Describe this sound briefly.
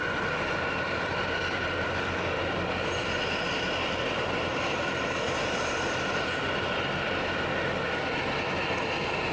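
Steady low engine rumble of a large container ship and its escort tug passing close by.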